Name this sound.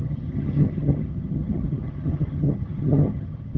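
wind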